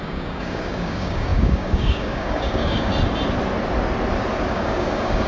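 Airbus A330-300 airliner's jet engines rumbling as it rolls out along the runway after landing, the noise swelling about half a second in. A few short high chirps sound over it.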